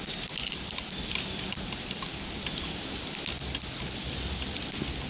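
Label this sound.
precipitation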